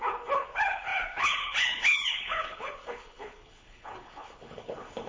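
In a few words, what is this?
puppy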